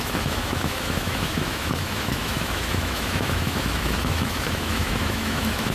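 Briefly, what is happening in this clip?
Steady rain falling on wet leaf litter and foliage, with many separate drop taps standing out from the hiss.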